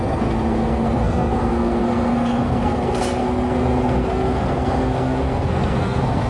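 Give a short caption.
JR 115 series electric multiple unit heard from inside a motor car.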